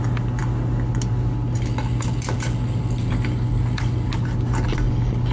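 Scattered light metallic clicks and ticks of a 4 mm hex key working the six bolts on an aluminium oil-centrifuge bowl, over a steady low hum.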